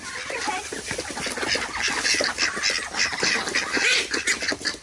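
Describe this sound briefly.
Ducks quacking, mixed with rustling hay and footsteps on gravel.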